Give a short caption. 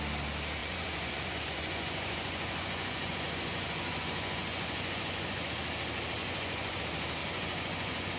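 Band sawmill running steadily while sawing a large trembesi (rain tree) log.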